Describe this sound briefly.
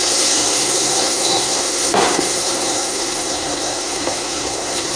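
King oyster mushroom 'scallops' searing in vegan butter in a hot frying pan: a steady sizzle.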